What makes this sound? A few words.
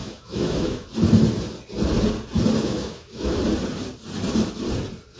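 paint roller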